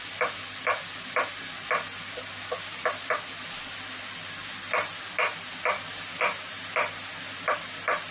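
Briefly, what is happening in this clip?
A kitchen knife slicing button mushrooms against a wooden cutting board.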